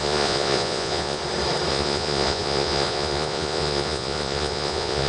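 Steady rumble of a moving airport apron bus heard from inside the cabin, with a constant high-pitched whine over it.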